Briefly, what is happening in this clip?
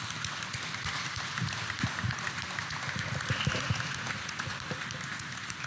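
Light, scattered applause.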